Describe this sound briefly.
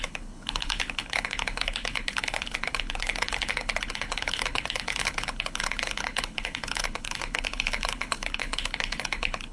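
Fast, continuous typing on a MechMini2 40% mechanical keyboard with lubed Holy GSUS tactile switches (Halo Clear stems in GSUS housings), a brass plate, MT3 keycaps and MK Ultra foam between the PCB and plate and in the case. It gives a dense stream of keystroke clacks with a few short pauses.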